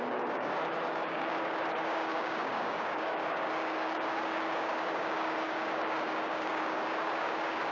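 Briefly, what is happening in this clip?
Electric motor and propeller of an RC model airplane in flight: a steady hum with a loud hiss of rushing air.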